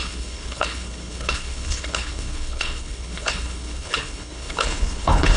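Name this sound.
dripping water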